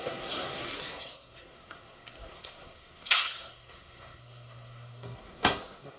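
Doors being handled: a sliding glass balcony door moving in its track, then a sharp knock near the end as a kitchen cabinet door shuts.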